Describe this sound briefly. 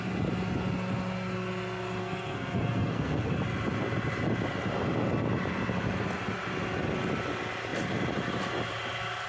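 A 6.7 Cummins diesel rollback tow truck running while its hydraulics tilt and slide the bed back: a steady mechanical hum.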